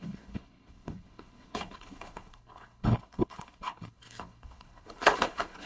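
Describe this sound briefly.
A cardboard trading-card hobby box being torn open and its packaging handled.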